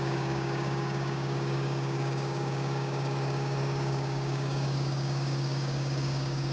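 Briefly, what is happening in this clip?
Bobcat 610 skid steer's engine running steadily just after a cold start.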